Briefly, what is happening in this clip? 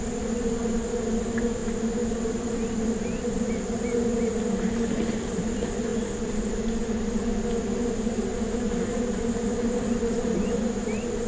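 Steady insect buzzing: a low drone with a thin high whine above it that holds without a break.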